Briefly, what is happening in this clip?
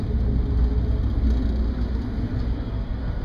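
Steady low rumble of a research ship's engines and machinery heard from inside the vessel, with a few faint knocks.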